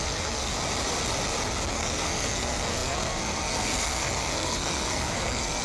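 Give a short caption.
Debris flow of mud and stones moving down a gully, a steady, loud rumble of churning slurry and rolling rock.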